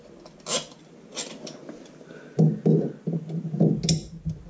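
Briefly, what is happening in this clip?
Scattered knocks, taps and plastic clatters as a plastic bin is set down under a bathroom sink and hands work at the chrome P-trap's slip nuts.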